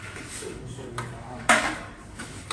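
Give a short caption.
A run of sharp clicks and knocks from hands handling metal parts of a switchgear cabinet.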